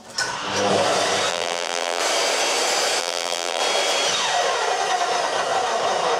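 Evolution compound mitre saw running, its motor starting up about half a second in and the blade cutting a 45-degree angle through MDF picture rail moulding. A loud, steady whine, with a falling tone partway through.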